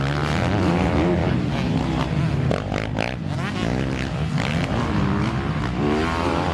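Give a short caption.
Four-stroke Yamaha motocross bike engine revved hard through corners on a dirt track, the pitch climbing on the throttle and dropping off again many times over several passes.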